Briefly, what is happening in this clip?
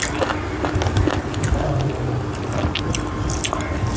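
Close-miked eating sounds: chewing of a mouthful of chicken curry and rice.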